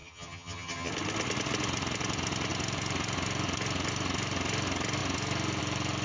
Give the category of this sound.
Sound effects > Other mechanisms, engines, machines